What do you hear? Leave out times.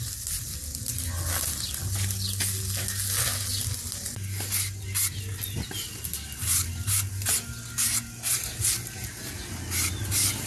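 Whole fish roasting on a wire grill over a charcoal fire, with scattered crackles and pops over a low steady rumble.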